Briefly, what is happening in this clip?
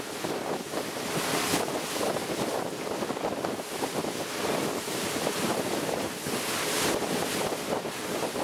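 A motorboat under way at speed: wind buffeting the microphone and water rushing and splashing past the hull over the steady drone of the motor. Louder gusts of wind hit the microphone several times.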